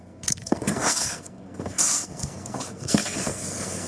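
Cardboard case of card boxes being opened by hand: flaps and tape pulled apart, with sharp cardboard clicks and crinkling, rustling bursts about one and two seconds in.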